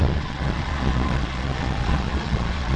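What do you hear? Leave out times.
Motorcycle riding along a lane: its engine running under a steady low wind rumble on the microphone.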